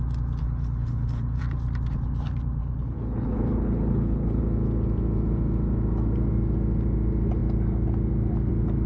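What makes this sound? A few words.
boat engine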